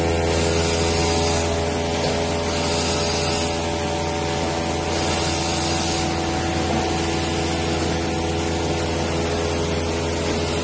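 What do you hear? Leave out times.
1989 Toshiba BTD-200-Q horizontal boring machine running: a steady low hum under a whine of many steady tones.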